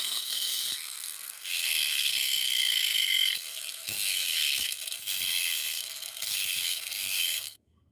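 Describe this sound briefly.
Power tools running in a series of loud bursts.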